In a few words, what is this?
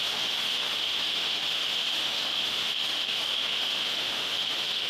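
rain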